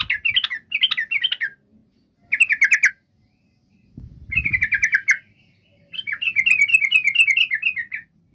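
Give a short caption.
Yellow-vented bulbul singing.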